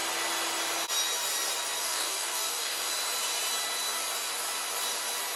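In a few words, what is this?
table saw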